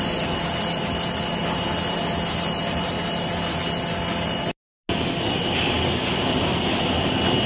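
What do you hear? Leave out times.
Industrial flute laminating machine and its auto stacker running: a steady mechanical noise with a few faint steady tones.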